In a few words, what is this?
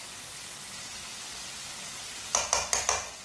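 cooking pan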